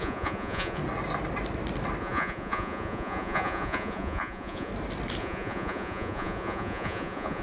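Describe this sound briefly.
Raw swimming crab being broken apart by hand: its top shell prised off and its body and legs snapped, giving a run of sharp cracks and clicks.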